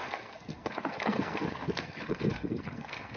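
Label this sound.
water splashing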